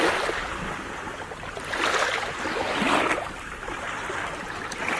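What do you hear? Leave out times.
Small waves lapping onto a pebble beach.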